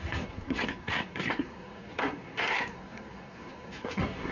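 Kitchen handling noises: a large plastic jar set down on the stovetop, then a utensil drawer pulled open and metal measuring cups and spoons clattering as they are rummaged through. The sounds come as a series of separate knocks and clinks, with one longer scrape about two and a half seconds in.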